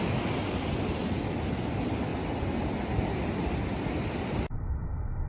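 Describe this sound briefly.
Small surf breaking and washing up the sand in a steady rush of noise.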